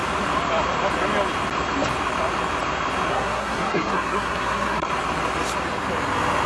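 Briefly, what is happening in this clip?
Heavy diesel truck engines running steadily, with people talking in the background.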